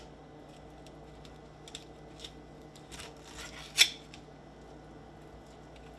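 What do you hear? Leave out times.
Fillet knife cutting through fish and clicking and scraping against a hard cutting board, in scattered taps and scrapes over a low steady hum.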